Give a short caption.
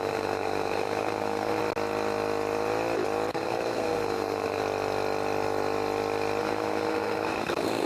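Small gasoline mud motor (a Thailand-style long-tail outboard) running steadily, heard from aboard the jon boat it drives, its pitch dipping and recovering briefly a few times.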